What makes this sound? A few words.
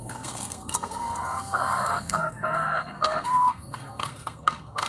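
rooster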